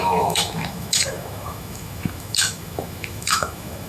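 Hard candy cane being crunched between the teeth: four short, sharp cracks spread over a few seconds.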